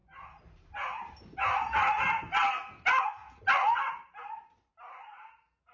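A dog barking in quick repeated bursts, about two or three a second, loudest in the middle and tapering off near the end.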